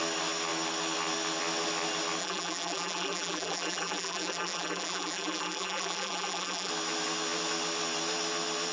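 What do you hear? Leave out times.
Tricopter's three electric motors and propellers whining steadily in flight, heard close up from the camera on the aircraft.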